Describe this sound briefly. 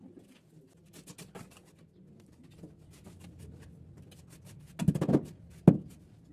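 Mason's trowel and a metal straightedge scraping and tapping on a damp sand-cement mortar bed, in scattered strokes.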